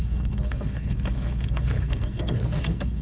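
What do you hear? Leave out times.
Small handling clicks and rustles from threading a thermal-transfer ribbon around the spindles and printhead of a Zebra ZT410 label printer.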